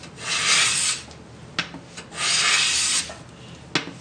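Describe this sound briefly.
Stanley bench plane with a freshly honed iron taking shavings from a board.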